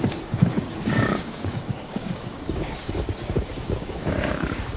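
A herd of large hoofed animals on the move: many low hoof thuds, with a short call about a second in and another near the end.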